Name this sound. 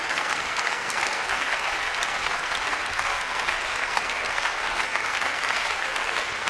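audience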